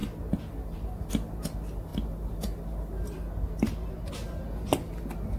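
Plastic squeeze bottle of aloe vera gel crackling and clicking in the hand as it is squeezed, the thick gel slow to come out: irregular sharp clicks over a low steady hum.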